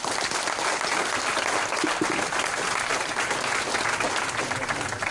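Audience applauding: many hands clapping at once, the clapping thinning out and dying away near the end.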